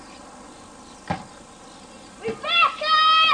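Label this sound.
child shout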